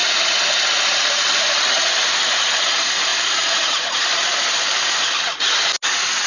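Electric hand mixer running steadily, its whisk beating eggs in a bowl; the sound cuts out for an instant about five and a half seconds in.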